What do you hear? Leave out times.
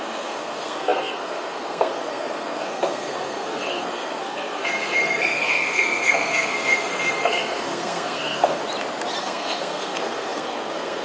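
Outdoor ambience.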